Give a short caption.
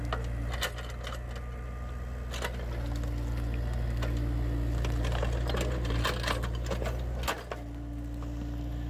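Mini excavator's engine running steadily under load, with a humming tone that comes and goes as the hydraulics work the boom and bucket. Scattered metallic clanks and knocks come from the bucket digging into soil and roots around an acacia tree stump.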